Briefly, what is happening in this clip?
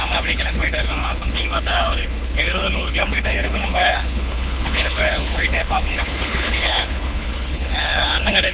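A man talking almost without pause over the steady low drone of the vehicle, heard from inside the cabin.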